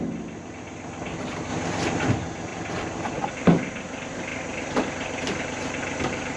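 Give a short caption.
Freshly sawn beech boards knocking and clattering as they are set down on a stickered drying stack: about eight separate knocks.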